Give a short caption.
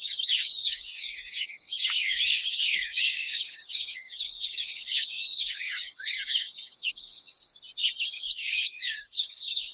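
Many small birds chirping and twittering together in a dense, continuous chorus, with a thin high steady trill coming and going now and then.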